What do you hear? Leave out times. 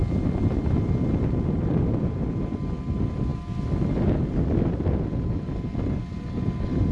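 Electrofishing boat's motors running steadily with a thin steady whine over a low rumble, with wind buffeting the microphone.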